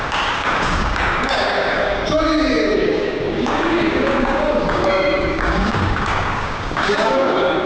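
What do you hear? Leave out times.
Table tennis balls clicking irregularly on bats and tables throughout, over people talking.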